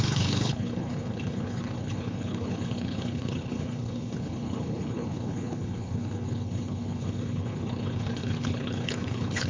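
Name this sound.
engine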